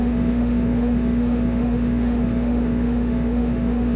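Steady room hum with one constant low tone and a low rumble beneath it, unchanging throughout.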